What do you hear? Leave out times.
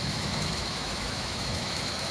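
Heavy rain mixed with hail pelting the street, cars and window ledge: a steady dense hiss full of fine ticks.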